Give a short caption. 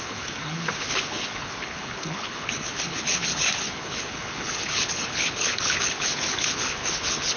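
Steel cleaver scraping and slicing along a large salmon's rib bones as the fillet is cut away.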